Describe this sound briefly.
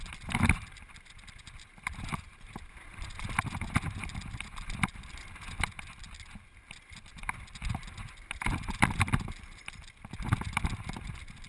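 Mountain bike riding fast down a dirt singletrack: tyres crunching over dirt and gravel, and the bike and camera mount rattling and clattering over bumps in uneven surges.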